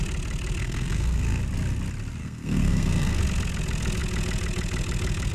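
Tractor engine idling with a steady, fast firing beat. It dips briefly about two and a half seconds in, then comes back slightly louder.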